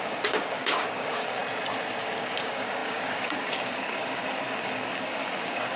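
Foil-wrapped fish packets sizzling in a frying pan with a steady hiss, while the glass lid is lifted off with a few light clicks and clinks, the sharpest about half a second in, and another tap later on.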